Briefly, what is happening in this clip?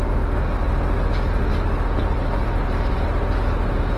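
Steady low rumble of a city transit bus's engine and running gear heard from inside the passenger cabin, with a few faint clicks and rattles.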